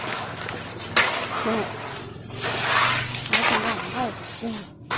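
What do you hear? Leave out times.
A metal hoe scraping and chopping through a heap of wet cement mix on hard ground, in repeated rough strokes.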